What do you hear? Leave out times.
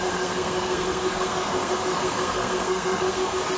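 Servo-driven paper slitting and rewinding machine running steadily.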